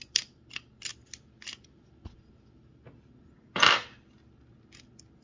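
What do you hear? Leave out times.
Small steel parts of a pair of typewriter key ring pliers clicking and tapping irregularly as they are handled and a plate is fitted back into the tool's head.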